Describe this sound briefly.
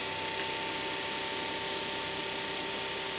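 A 120-volt electric motor starting on the AC output of a 12-volt DC dynamotor.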